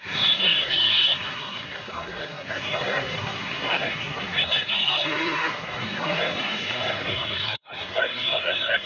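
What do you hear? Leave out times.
Street protest sound: protesters' voices shouting slogans over traffic noise.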